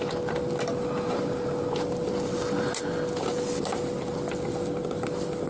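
Light handling clicks and knocks as the Roberts R900 radio's chassis is worked out of its case by hand, with one sharper click about two and a half seconds in. A faint steady hum runs underneath.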